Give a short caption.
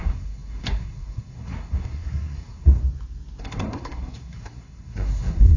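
A wooden door being handled: its round metal knob is gripped and turned.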